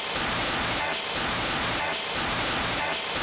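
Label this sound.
static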